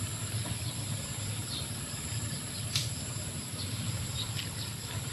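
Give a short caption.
Steady high-pitched insect chorus with a low rumble underneath, over scattered light clicks and scuffs from the fertilizer being handled and dropped by the plants.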